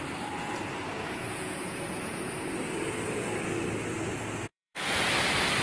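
Steady rush of water from a small indoor rock waterfall. After a brief dropout near the end, the rushing comes back louder and brighter.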